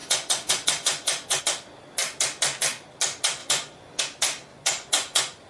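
Rapid light taps of a small mallet driving an M1 Garand's tight-fitting gas cylinder onto the barrel: about five sharp taps half a second in runs, with brief pauses between them.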